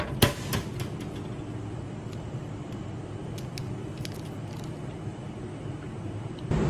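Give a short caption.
Clicks and knocks from a plastic drink bottle being pulled out through the flap of a drink vending machine's takeout slot.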